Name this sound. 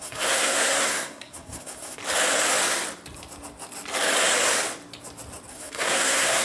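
carpet rake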